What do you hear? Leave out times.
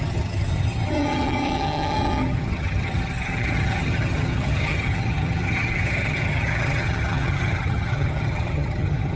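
Diesel-hauled train of ballast hopper wagons rolling past.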